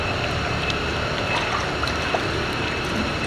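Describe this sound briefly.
Macaques wading and splashing in a shallow puddle: light, scattered splashes and drips over a steady low background rumble with a thin, constant high tone.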